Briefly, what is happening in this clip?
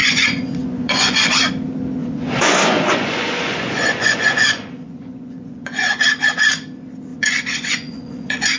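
Hand file stroking across the edges of a factory GM steel connecting rod cap, deburring it and breaking the edges before the cap is cut.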